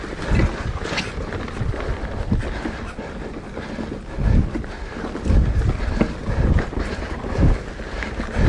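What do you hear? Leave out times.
Wind buffeting the microphone in uneven gusts aboard a sailboat under way.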